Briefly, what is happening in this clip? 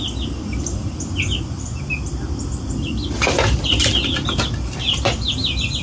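A brood of chicks a couple of weeks old peeping almost continuously in quick high chirps, with scattered sharp taps and knocks among them and a low steady hum underneath.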